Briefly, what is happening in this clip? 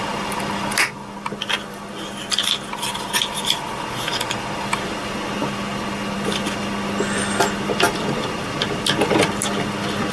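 Scattered small clicks and taps of steel pliers and a toy robot's plastic gearbox being handled as the pliers work at its small plastic gears.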